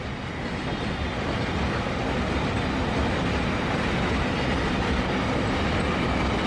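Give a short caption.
Loaded BLC container wagons of a freight train rolling past at speed.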